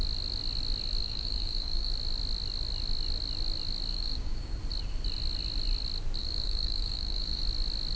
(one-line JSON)
{"date": "2022-04-14 15:45:00", "description": "The sounds of the Holla Bend National Wildlife Refuge\nRecorded with a Zoom H5", "latitude": "35.14", "longitude": "-93.08", "altitude": "104", "timezone": "America/Chicago"}